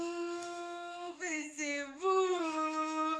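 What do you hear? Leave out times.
Tissue paper rustling and crinkling in bursts as it is pulled out of a box.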